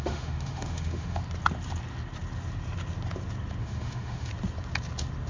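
A ridden horse's hooves falling on dirt as it circles, heard as faint scattered knocks over a steady low rumble.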